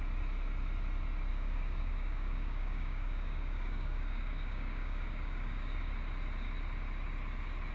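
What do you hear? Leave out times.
DAF CF75.310's 310 hp turbocharged six-cylinder diesel idling steadily, heard from inside the cab.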